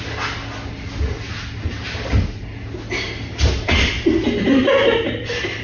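A few soft thuds of bodies and hands on judo tatami mats, then a person laughing for a moment about four seconds in.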